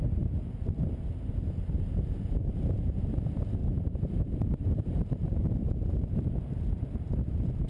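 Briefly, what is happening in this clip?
Wind buffeting the microphone of a camera riding on a moving vehicle's bike rack: a loud, steady low rumble with road noise from the vehicle underneath.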